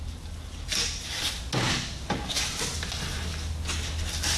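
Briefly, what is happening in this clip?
Handling noise as a paper wraparound is fitted and taped around a plastic vent pipe on a workbench: a few soft clicks and rustles.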